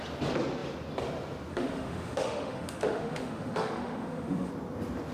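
Footsteps walking up tiled stairs, a steady step a little under twice a second.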